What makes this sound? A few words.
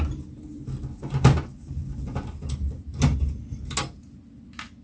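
screwdriver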